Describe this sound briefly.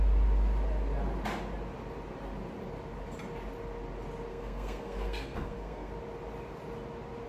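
Restaurant room sound.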